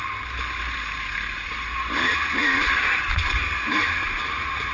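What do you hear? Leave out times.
ATV (quad) engine running at trail speed, its pitch rising and falling with the throttle, with several sharp knocks as the machine jolts over bumps in the dirt trail.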